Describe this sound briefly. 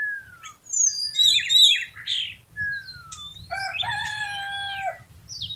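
Several wild birds calling and singing in a chorus of short whistles, chirps and slurred falling notes.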